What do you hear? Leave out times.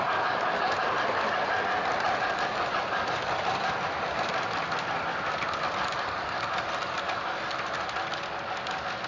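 O-gauge model freight train, an MTH RailKing 0-6-0 steam switcher pulling freight cars, rolling along sectional track with a fast clicking clatter of wheels on rails.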